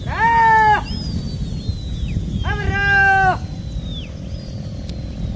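Two loud, drawn-out animal calls, each under a second and about two seconds apart, over a steady low rumble. Thin, high, falling whistles recur in the background.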